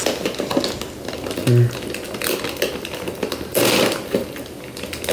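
A person chewing crunchy baked corn and potato snack sticks (hot fries) close to the microphone: scattered small crisp crunches, one louder crunch a little past halfway, and a brief closed-mouth hum about one and a half seconds in.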